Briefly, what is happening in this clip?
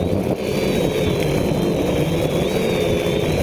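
DJI F550 hexacopter's six electric motors and propellers whining loud and steady, the pitch wavering up and down constantly. Heavy wind rush on the onboard microphone underneath.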